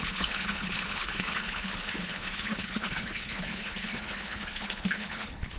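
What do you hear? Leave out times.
Spring water pouring from three spouts into a stone basin.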